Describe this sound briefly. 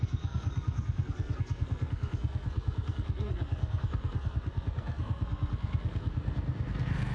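Motorcycle engine idling with a fast, even putt-putt.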